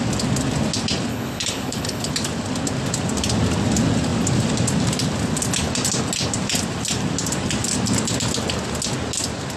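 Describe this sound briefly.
Steady rain.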